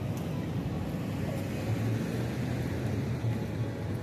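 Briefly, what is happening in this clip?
Steady road traffic.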